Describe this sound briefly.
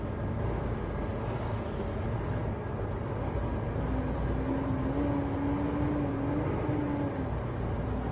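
Semi truck's diesel engine running at low speed, heard from inside the cab.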